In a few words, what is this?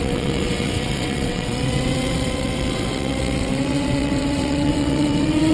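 paramotor engine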